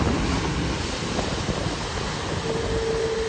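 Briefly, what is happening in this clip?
Boeing 787 Dreamliner's jet engines running as the airliner rolls past on the ground.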